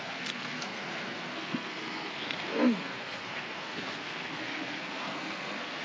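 Small stream running over rocks, a steady rushing of water. About three seconds in, a short falling voice-like sound.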